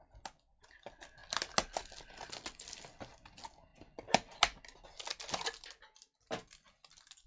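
Panini Chronicles trading card box being opened by hand and a cellophane-wrapped card pack taken out: cardboard rustling and wrapper crinkling, with scattered sharp taps and clicks.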